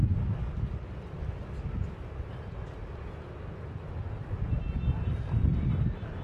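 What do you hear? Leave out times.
Wind buffeting the microphone.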